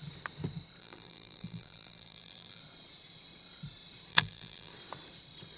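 Crickets chirping steadily and faintly, with a few soft knocks and one sharp click a little over four seconds in.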